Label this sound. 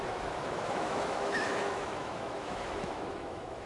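waves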